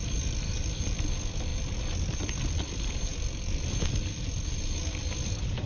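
Mountain bike rolling along a forest path: a steady low rumble of tyres and the ride shaking the microphone, with small knocks and rattles, and a faint steady high whine that stops near the end.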